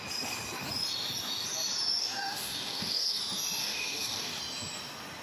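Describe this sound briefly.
Electric multiple unit (EMU) suburban train running along a station platform, with a high-pitched squeal from its wheels over the steady rumble of the running gear.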